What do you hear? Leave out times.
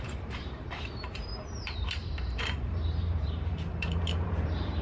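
Wrench turning a cylinder head bolt through a 90° angle-tightening stage on a Fiat Ducato 1.9 diesel: scattered clicks and knocks of the tool.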